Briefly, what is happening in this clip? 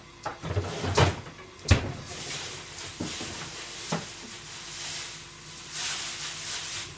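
Kitchen cupboard or door knocks and clatter as someone moves about a kitchen: half a dozen sharp knocks spread through.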